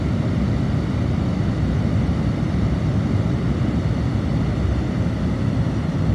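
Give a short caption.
Water pouring over a river weir: a steady, low, rushing noise of falling water.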